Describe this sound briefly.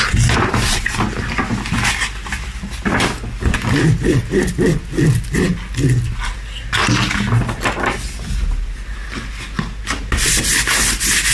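A cardboard box with a sheet of paper being glued to its front is handled and moved about: irregular rustles, scrapes and light knocks of paper and card.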